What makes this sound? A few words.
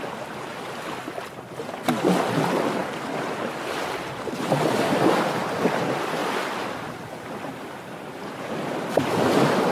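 waves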